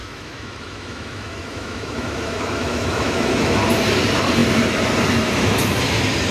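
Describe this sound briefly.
Electric-hauled container freight train approaching and passing through a station.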